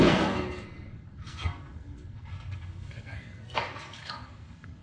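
Water sloshing and splashing in a full bucket: a loud splash at the start, then smaller sloshes twice more.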